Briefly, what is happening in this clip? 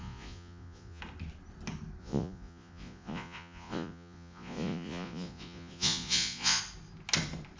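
Scattered light clicks and knocks of wires and an electrical box being handled.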